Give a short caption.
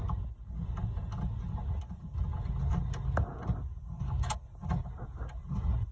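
Scattered light metallic clicks and taps of an Allen wrench and terminal hardware being worked on a car audio capacitor's terminal screws, over a steady low rumble.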